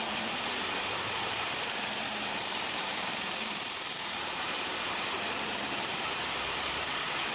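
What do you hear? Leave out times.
Pneumatic jackhammer hammering continuously as it breaks up road asphalt, over the steady running of the air compressor's engine.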